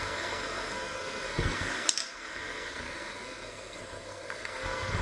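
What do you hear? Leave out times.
Handheld electric mixer running steadily as it works a stiff dough, with sharp knocks as it strikes the stainless steel bowl.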